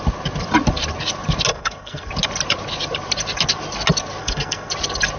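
Scattered light clicks and taps of a fork knocking against a glass pickle jar as gherkins are fished out and laid on a wooden cutting board, a few sharper knocks among them.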